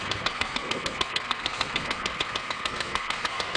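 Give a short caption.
Small antique single-cylinder stationary engine running steadily with rapid, even beats, driving a belted blower fan, with a steady high whine over it.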